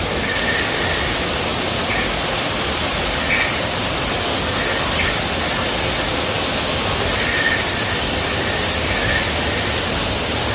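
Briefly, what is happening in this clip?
Steady rush of falling water, like a waterfall, as an even hiss.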